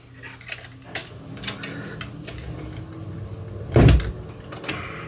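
Small clicks and handling noises of fingers working plastic parts and thin cables on a model car's chassis, with one sharp knock about four seconds in.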